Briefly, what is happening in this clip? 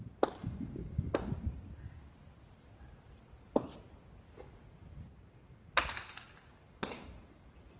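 A hard jai alai ball (pelota) being played off the court's front wall and floor with a wicker cesta.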